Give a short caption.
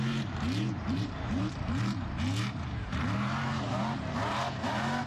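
Mega truck engine revved hard again and again.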